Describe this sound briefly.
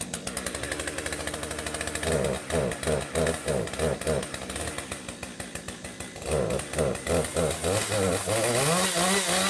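Chainsaw felling a tree. The engine putters at idle.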